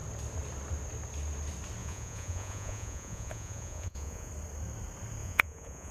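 Steady high-pitched chirring of insects in tropical bush. A single sharp click or snap cuts through about five and a half seconds in.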